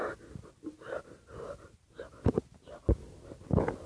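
Breathy wheezing sounds close to the microphone, then several dull thumps in the second half from the phone being handled, fingers over the microphone.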